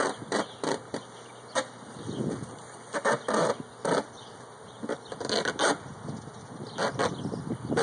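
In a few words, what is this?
bee swarm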